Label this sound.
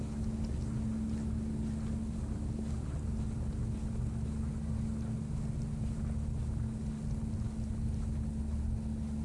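wind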